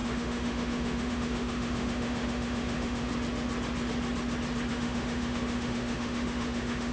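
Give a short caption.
Brastemp 14 kg top-load washing machine spinning its basket with an unbalanced load of rugs and floor cloths, running with a steady hum.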